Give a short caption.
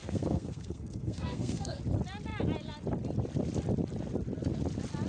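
Wind buffeting the microphone on a small motorboat underway, over the steady run of the boat's motor and water rushing along the hull.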